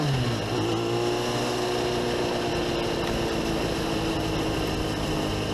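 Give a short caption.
Kawasaki ZX-9R's inline-four engine through a Remus aftermarket exhaust, accelerating hard through the gears.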